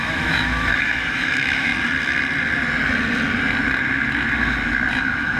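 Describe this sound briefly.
A field of motocross bikes running at the starting gate, engines held at a fast idle and revved now and then while waiting for the gate to drop.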